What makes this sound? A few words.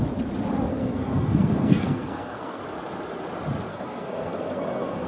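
car trunk lid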